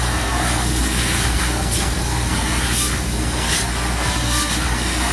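Loud, steady construction-site machinery noise: an engine runs with a constant low drone under a broad hiss. A couple of short, sharper bursts come about one and a half and two and a half seconds in.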